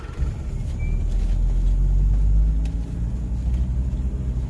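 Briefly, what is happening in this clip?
Off-road vehicle engine running steadily at low revs, a deep drone.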